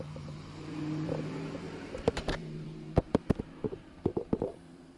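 Handling noise of a camera being set down on the car: a string of sharp knocks and scrapes in the middle, the loudest sounds here, over a steady low hum that swells briefly about a second in.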